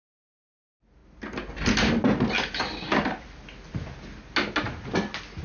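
Wooden door being handled: a run of sharp knocks and rattles starting about half a second in, loudest around one and a half seconds in, then a few sparser knocks.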